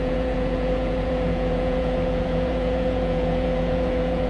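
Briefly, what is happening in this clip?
Steady electrical hum and whir with a thin whine, from a space heater running alongside a spinning Harbor Breeze Builders Best 52-inch ceiling fan.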